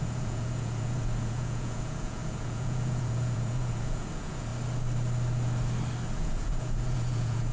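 Steady low hum over a light hiss, the background noise of a recording microphone with no other activity.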